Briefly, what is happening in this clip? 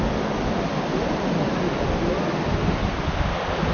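Steady rushing noise of wind buffeting the action camera's microphone, with uneven low rumbling.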